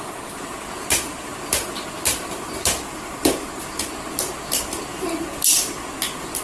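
A small plastic ball bouncing and being slapped by a child's hands: a string of sharp, light taps about every half second, the loudest one late on.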